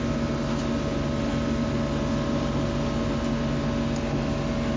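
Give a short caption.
Steady mechanical hum of commercial kitchen equipment, with a few scattered knocks and clatters.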